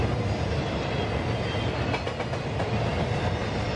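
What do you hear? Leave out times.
Double-stack intermodal freight cars rolling past close by: a steady rumble of steel wheels on the rails with rhythmic clatter.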